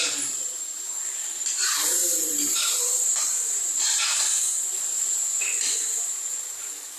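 Steel spoon scraping and stirring thick mashed pumpkin sabzi against a metal kadhai in several strokes, over a steady sizzling hiss as the sabzi's water cooks off on high heat.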